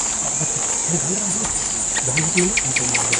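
Steady, high-pitched drone of insects in the forest at dusk, with a quick run of short ticks near the end.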